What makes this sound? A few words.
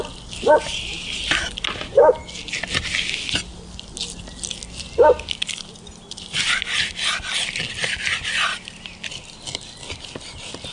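animal calls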